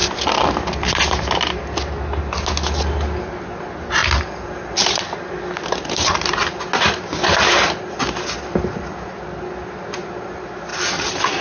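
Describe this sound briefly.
Hot Wheels blister packs on cardboard backing cards being handled: the plastic and card rustle and crinkle.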